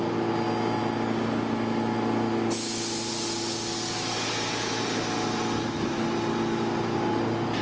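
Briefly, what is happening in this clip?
R46 subway train standing at the platform with a steady electrical and mechanical hum.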